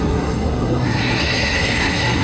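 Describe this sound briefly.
A person breathing slowly and audibly.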